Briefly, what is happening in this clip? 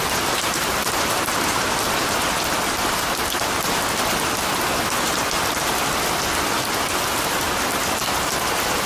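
Steady pouring rain: an even hiss with many sharp individual drop clicks scattered through it.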